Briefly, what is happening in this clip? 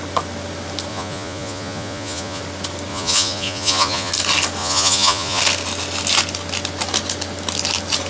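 Doll box packaging being handled and pulled apart: plastic and cardboard crinkling and crackling in many irregular clicks and rustles.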